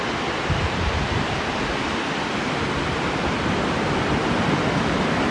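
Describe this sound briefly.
Pacific Ocean surf breaking and washing up a wide sand beach.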